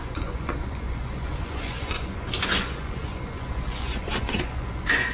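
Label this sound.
glass beaker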